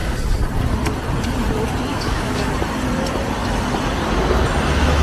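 City street ambience: traffic going by, with faint voices of passers-by. A low rumble swells near the end.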